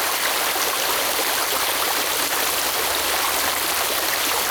Zhong Lu Keng River, 桃米里, Puli Township - sound of streams
Streams, The sound of water streams
Zoom H2n Spatial audio